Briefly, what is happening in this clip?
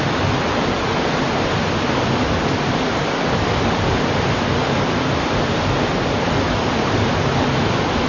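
Steady rush of flowing water in a mountain stream.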